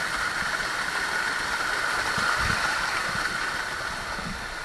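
Steady rush of flowing stream water, with a few soft low thumps.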